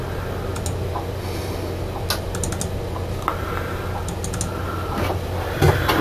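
A few faint, scattered clicks of a computer mouse and keyboard over a low room hum, with a couple of louder knocks near the end.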